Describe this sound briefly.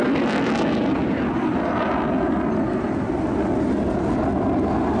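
RAF Eurofighter Typhoon FGR4's twin EJ200 turbofan engines, a steady jet noise as the fighter flies a display manoeuvre in afterburner.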